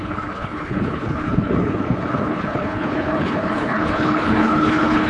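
ZSSK class 361 electric locomotive hauling a passenger train as it approaches and passes, its electric whine holding several steady tones over wheel-on-rail rumble and clatter, growing steadily louder.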